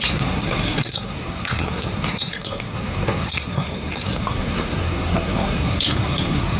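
Close-miked chewing of soft, sticky glutinous rice kuih, with sharp wet mouth clicks and smacks coming irregularly about once a second.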